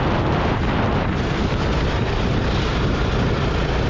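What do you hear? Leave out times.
Go-kart engine running hard on track, a steady loud drone whose pitch shifts as the kart speeds up and slows, with wind rushing over the microphone.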